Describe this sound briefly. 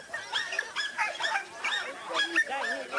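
A dog yipping and barking over and over in quick, high-pitched calls, with people's voices mixed in.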